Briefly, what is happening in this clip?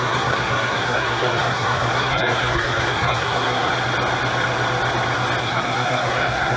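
Metal lathe running under power feed while the tool takes a light taper-turning cut a couple of thousandths deep: a steady mechanical hum over a low motor drone.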